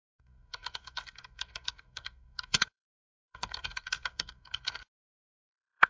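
Computer keyboard typing in two quick runs of keystrokes, the first ending in a harder key hit, then two sharp clicks close together near the end.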